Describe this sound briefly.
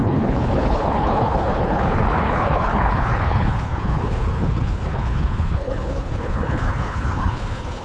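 Wind buffeting the microphone of a camera riding low on a moving folding e-bike, over the rolling noise of its tyres.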